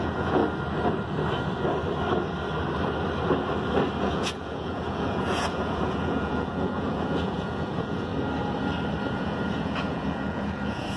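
Freight train passing a grade crossing: the last loaded cars rumble by, then two rear-end locomotives go past with diesel engines running and wheels clicking over the rail joints, with a couple of sharp metallic clanks about four and a half and five and a half seconds in. The rumble carries on as the train moves off.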